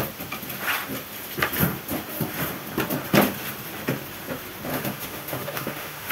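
Soft, irregular thuds and rustles of bare feet stepping on carpet and nudging inflated latex balloons, with no balloon popping; the loudest knock comes about halfway through.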